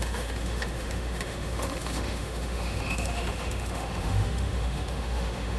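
A thin stream of water-based room spray solution pouring from a plastic measuring cup into a 4-ounce aluminum bottle, filling it to four ounces.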